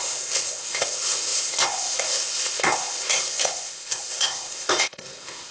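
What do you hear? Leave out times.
Chopped vegetables sizzling in hot oil in a stainless steel pot while being stir-fried with a metal spatula.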